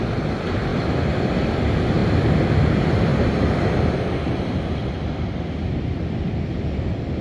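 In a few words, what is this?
surf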